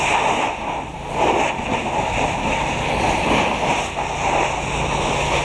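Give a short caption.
Fire hose stream spraying onto a burning car: a loud, steady rush of water spray and splashing.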